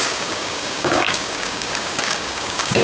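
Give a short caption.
Thin tissue paper rustling and crinkling in irregular bursts as a folded sheet is handled and unfolded.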